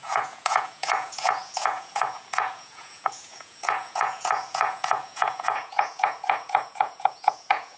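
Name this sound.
knife chopping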